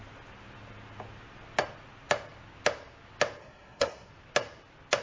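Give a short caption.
Hammer tapping the butt of a screwdriver set against a plastic carburetor float bowl to knock the stuck bowl loose.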